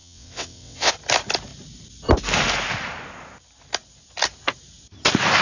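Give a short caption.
Rifle shots from a 300 Blackout bolt-action rifle.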